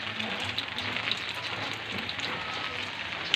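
Steady rain falling on garden plants and the ground, with scattered drops ticking and one sharper tick about three and a half seconds in.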